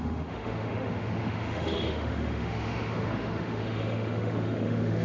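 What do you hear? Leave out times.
Motor vehicle engines running.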